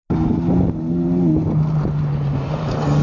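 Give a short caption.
Engines of off-road race trucks and buggies running hard as they accelerate away through the desert, their pitch rising and falling with the throttle and gear changes.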